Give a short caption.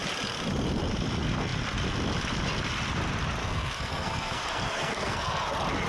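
Wind buffeting the microphone of a bike-mounted GoPro as a Specialized Enduro mountain bike rides fast down a leaf-covered dirt trail.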